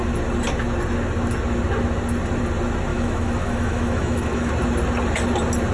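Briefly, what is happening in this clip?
Drilling rig machinery running with a steady low rumble and hum, with a few sharp knocks from work on the rig floor.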